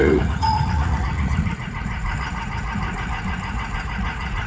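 6.0L Power Stroke V8 diesel idling steadily at about 1,000 rpm, with a short beep about half a second in. The engine has injector trouble: several cylinders are dropping out.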